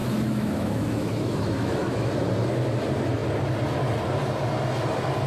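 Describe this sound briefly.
Several dirt-track stock cars racing around the oval, their engines running loud and steady at racing speed.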